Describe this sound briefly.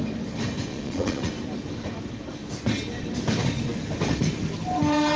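Express passenger train running through a station yard, its wheels clacking irregularly over rail joints and points over a steady rumble.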